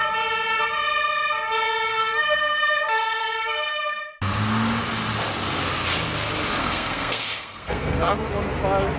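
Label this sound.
siren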